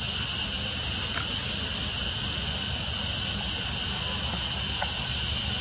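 Steady outdoor background noise: a constant high, even hiss with a low rumble beneath it, and two brief faint clicks, one about one and a half seconds in and one about five seconds in.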